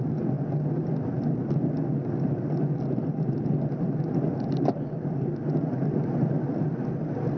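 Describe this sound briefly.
Steady low noise of a road bike riding in a cycling bunch on a climb, heard through the rider's bike-mounted camera: wind buffeting the microphone together with tyre and road noise. Two brief sharp clicks sound.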